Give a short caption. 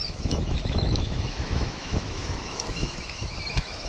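Surf breaking and washing over rocks, with wind buffeting the microphone.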